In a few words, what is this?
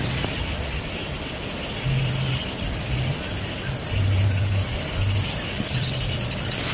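insects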